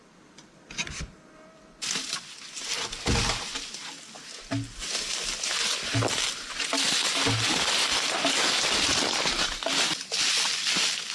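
Footsteps and leaves and branches rustling as a person pushes through dense undergrowth and lifts and handles a thin dead log, with several dull thumps; the rustling starts about two seconds in.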